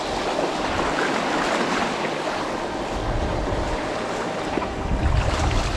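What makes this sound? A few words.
seagull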